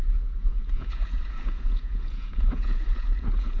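Wind rumbling on the microphone of an action camera mounted on a stand-up paddleboard, with water lapping and splashing around the board.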